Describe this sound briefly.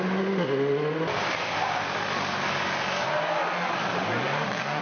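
Rally cars driven hard one after another on a stage, their engines revving up and dropping back with each gear change and corner.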